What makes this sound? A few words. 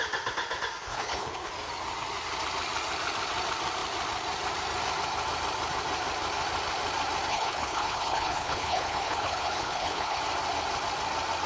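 car engine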